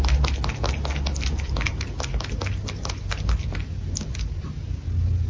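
A sleeping kitten's faint, irregular mouth clicks and smacking, several a second, over a low rumble.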